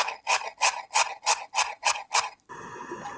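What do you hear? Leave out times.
Santoku knife rapidly chopping onion on a wooden cutting board.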